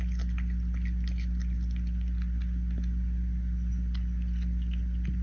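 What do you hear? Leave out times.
A British Shorthair kitten chewing watermelon: many small wet smacking clicks, over a steady low hum.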